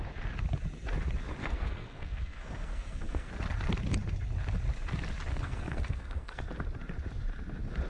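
Wind buffeting a helmet-mounted camera's microphone as a mountain bike descends fast over a rocky trail, with a steady low rumble and a constant clatter of sharp knocks from the tyres and bike hitting stones.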